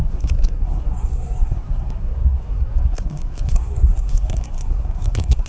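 Grey squirrel gnawing a nut held in its paws: rapid crisp clicks and crunches that come in clusters about halfway through and again about five and a half seconds in, over a low rumble.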